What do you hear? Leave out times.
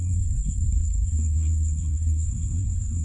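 Background room tone: a steady low hum with a faint, continuous high-pitched whine.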